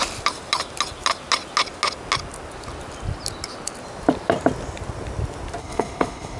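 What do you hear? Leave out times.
Sharp clicks and knocks.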